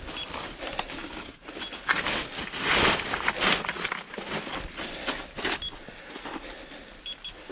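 Footsteps and brushing through ferns and undergrowth: leaves and branches rustle and swish against the walker in irregular bursts. A few short, faint high beeps come from the Geiger counter.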